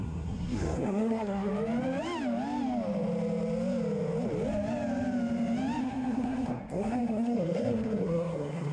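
Realacc Real5 5-inch FPV racing quadcopter's brushless motors and propellers whining, the pitch swooping up and down with the throttle as it flips and rolls. The whine drops out briefly about seven seconds in.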